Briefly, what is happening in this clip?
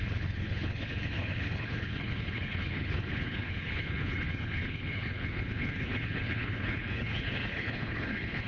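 Double-stack container freight train rolling past close by: a continuous rumble and rattle of steel wheels on rail.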